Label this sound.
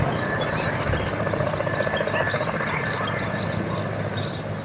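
helicopter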